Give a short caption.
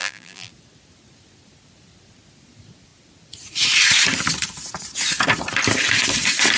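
Glossy paper pages of a CD booklet rustling and crinkling as they are turned and pressed flat by hand: a short spell of soft rustles.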